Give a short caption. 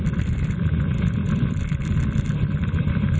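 Steady rumble of wind buffeting a camera microphone on a bicycle ridden at race speed.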